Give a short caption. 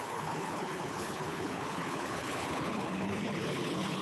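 Steady street traffic: engines and tyres of passing cars.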